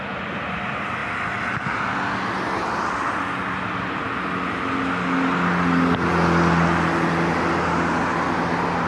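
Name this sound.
jet engine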